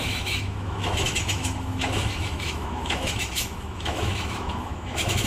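Honda C70's small single-cylinder four-stroke engine idling with a steady low hum, irregular sharp ticks and clicks over it; it has just been brought back to running after years of sitting unused.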